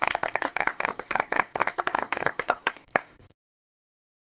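A class of students applauding, with many quick claps overlapping, until the recording cuts off abruptly about three and a half seconds in.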